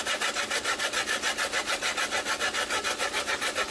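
Lemon rind being zested on a metal hand grater: quick, even rasping strokes, several a second.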